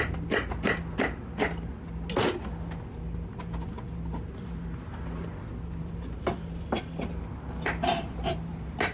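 Kitchen knife chopping vegetables on a cutting board. Sharp, irregular strikes come in a quick run, then pause for a few seconds before a second run.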